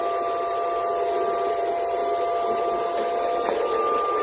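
Powerhouse MIG welding machine switched on: a steady whir with a constant whine, likely the cooling fan and wire-feed drive running as wire is fed to the torch. About three and a half seconds in, one part of the whine stops with a click while the rest keeps running.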